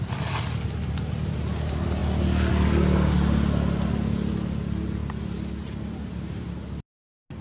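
Motor vehicle engine running close by, a low hum that swells to its loudest about two and a half seconds in and then slowly fades. The sound drops out for a moment about six and a half seconds in.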